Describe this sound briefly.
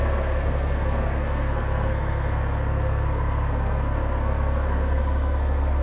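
Peterbilt day cab truck tractor's diesel engine idling steadily.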